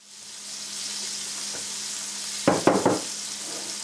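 Flour-dredged capelin frying in fat pork, butter and oil in a cast iron pan: a steady high sizzle that fades in after a brief silence at the start. A few louder pops come about three seconds in.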